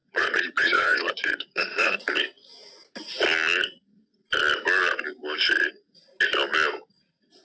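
Speech only: a voice talking in short phrases with brief pauses, untranscribed.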